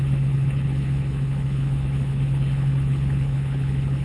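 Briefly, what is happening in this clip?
Robinson R44 helicopter's engine and rotors running at flight power, heard inside the cockpit: a steady drone over a low, pulsing rotor throb.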